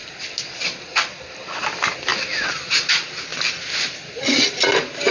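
Cookware being handled on a wood-fired stove: scattered light knocks and clicks, then a louder metal clatter about four and a half seconds in.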